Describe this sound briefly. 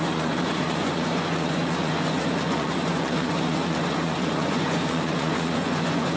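Heidelberg QM-DI direct-imaging offset press under power, running with a steady mechanical hum and low drone that does not change.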